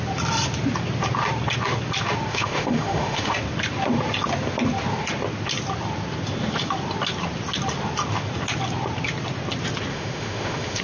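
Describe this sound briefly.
Close-up eating sounds: a person chewing and smacking on fermented water rice and fried potato bhujia, eaten by hand, with many short clicks and crunches throughout.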